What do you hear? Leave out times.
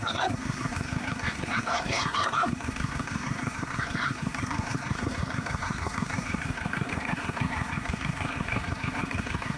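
Single-cylinder diesel engine of a Kubota two-wheel walking tractor running steadily under load in deep paddy mud, its even chugging beat unbroken throughout.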